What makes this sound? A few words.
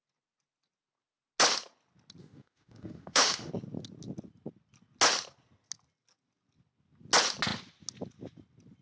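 handgun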